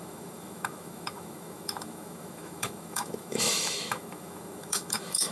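Scattered small clicks and taps of the metal parts of a Tailwalk Wide Basal spinning reel being handled during reassembly, with a brief rustle about midway. The clicks come closer together and louder near the end.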